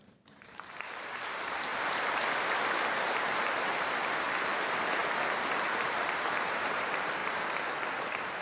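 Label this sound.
applause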